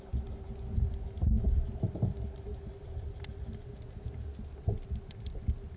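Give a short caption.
Underwater audio from a submerged camera: irregular low thumps and water rumble against the housing.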